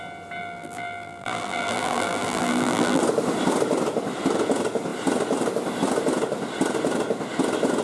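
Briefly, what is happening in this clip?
Japanese railway level-crossing warning bell ringing steadily while Keihan Main Line electric trains pass, their wheels rumbling and clattering over the rails.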